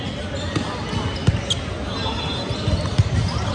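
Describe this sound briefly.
Echoing hubbub of an indoor volleyball gym: indistinct voices of players and spectators, short high squeaks of sneakers on the hardwood court, and a few sharp thuds of balls striking.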